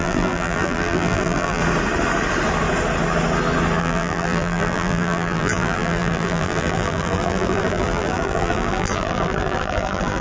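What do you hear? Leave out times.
Helicopter flying with its rotor and engine running, a steady rapid rotor chop that holds at an even level.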